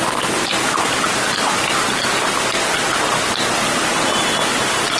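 A person chewing and biting close to the microphone, with irregular small wet clicks and crunches while eating a hilsa fish head with rice.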